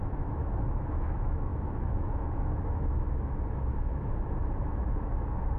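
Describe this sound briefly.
Steady road noise of a car being driven: a continuous low rumble of engine and tyres on the road, with no clear changes.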